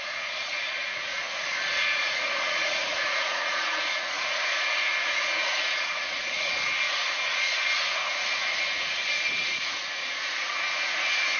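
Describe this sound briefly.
Boeing 707-331B(KC) tanker's four Pratt & Whitney JT3D turbofans at taxi power, a steady rushing sound with a high whine on top.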